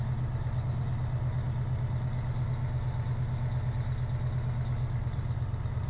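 Peterbilt semi-truck's diesel engine running steadily while the truck rolls along, heard from inside the cab: a steady low drone.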